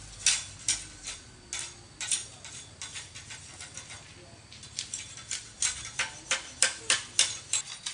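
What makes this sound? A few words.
clicking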